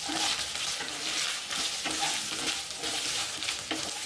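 Ridge gourd and potato pieces sizzling in hot mustard oil in a non-stick kadai, stirred with a wooden spatula that scrapes and knocks against the pan.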